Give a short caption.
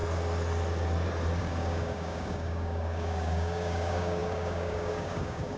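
The Kubota V2203 2.2-litre diesel engine of a 1999 Bobcat 763 skid steer running steadily as the machine drives and turns, with a steady whine over the engine hum and slight dips in pitch now and then.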